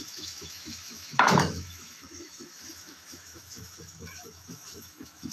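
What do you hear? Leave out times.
Malpua batter ladled into hot oil in a frying pan, sizzling loudly.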